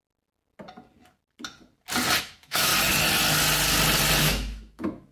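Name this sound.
power tool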